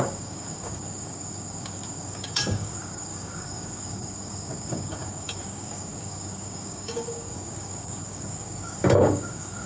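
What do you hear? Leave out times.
A steady, high-pitched insect chorus, typical of crickets on a summer evening, with a handful of short knocks and clatters from things being handled on a metal table.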